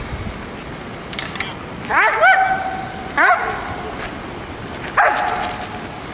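A dog giving three short, high-pitched barks or yips, about two, three and a half and five seconds in.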